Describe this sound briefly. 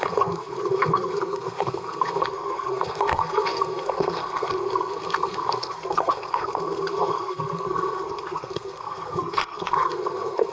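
Muffled underwater noise picked up by a submerged camera: a steady water rumble with scattered clicks and knocks.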